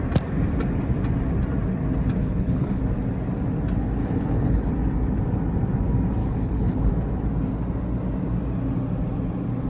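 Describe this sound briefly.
Car driving on a paved road, heard from inside the cabin: a steady low rumble of engine and tyres.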